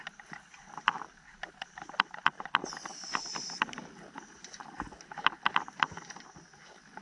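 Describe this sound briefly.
Underwater recording at a deep reef: irregular sharp clicks and pops over a steady faint hiss.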